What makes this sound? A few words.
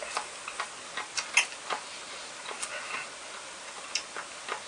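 spoon and pot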